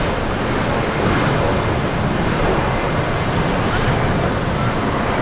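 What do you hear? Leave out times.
Embraer E190's twin turbofan engines at takeoff thrust: a loud, steady jet roar through the takeoff roll and liftoff.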